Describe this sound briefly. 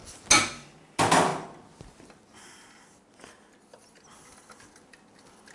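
Steel wrench clicking and clanking on the muffler bolts of a lawnmower engine as the bolts are worked loose.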